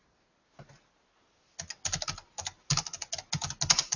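Typing on a computer keyboard: a quick, uneven run of keystrokes that starts about halfway through and keeps going.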